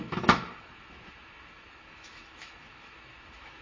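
A leaf craft cutout set down on a cutting mat after being flipped over: a short clatter of a few taps within the first half second, the last one the sharpest, then only faint handling ticks.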